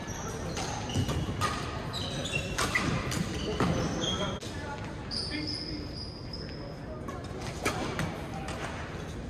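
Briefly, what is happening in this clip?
Badminton in a gym.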